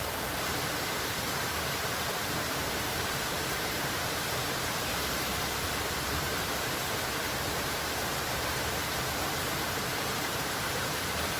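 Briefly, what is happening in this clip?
Steady rush of flowing water, as at a canal or river, a constant even hiss with no breaks.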